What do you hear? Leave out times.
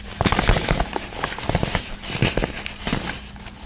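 Hands crushing and crumbling blocks of powdery chalk: irregular crunches and crackles, with a soft rustle of powder between them and louder clusters of crunching now and then.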